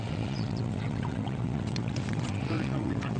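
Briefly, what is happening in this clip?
Men wading and groping by hand in shallow muddy river water.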